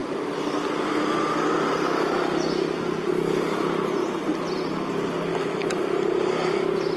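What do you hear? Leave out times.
Outdoor ambience.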